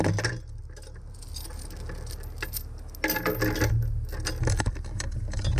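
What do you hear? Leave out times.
Heavy steel chain rattling and clinking as it is gathered up in the hands and carried, the links clanking against each other in bursts.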